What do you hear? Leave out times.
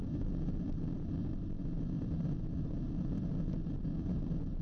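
Loud, dense rumbling noise drone that slowly sinks in pitch, with no break.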